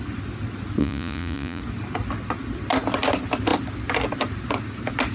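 Lego pieces being handled off camera: a quick, irregular run of light plastic clicks and taps starting about one and a half seconds in, thickest around the middle, over a steady low hum.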